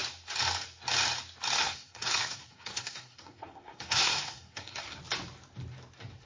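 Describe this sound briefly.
Manual chain hoist worked by its hand chain.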